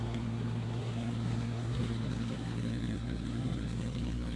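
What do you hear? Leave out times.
P-51D Mustang's Packard Merlin V-1650-7 V12 engine and propeller running steadily at low power while taxiing, a deep, even drone with no revving.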